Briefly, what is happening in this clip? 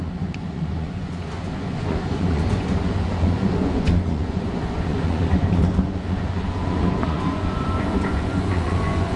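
Running noise inside an O-Train Confederation Line light rail car at speed: a steady low rumble of wheels on the rails.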